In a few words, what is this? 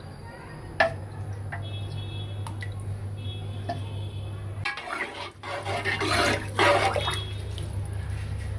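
water splashing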